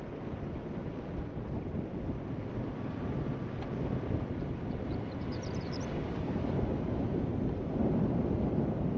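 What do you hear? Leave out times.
A vehicle driving on a dirt road.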